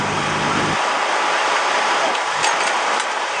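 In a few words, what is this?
impact wrench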